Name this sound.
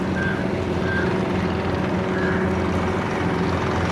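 boat engine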